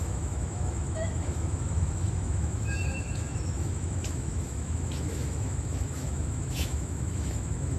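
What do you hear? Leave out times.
Crickets chirring in a steady high tone over a low, steady rumble from the approaching Hitachi diesel-electric locomotive 4514, still some way off.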